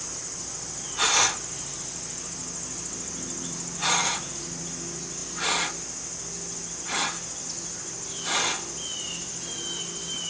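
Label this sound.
breathing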